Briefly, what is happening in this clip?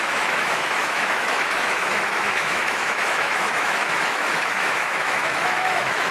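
Opera house audience applauding steadily after a tenor aria, the clapping starting as the orchestra's last chord dies away.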